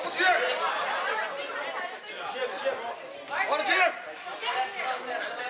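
Several people talking and calling out at once, an overlapping chatter of voices with louder calls about half a second in and again around three and a half seconds in.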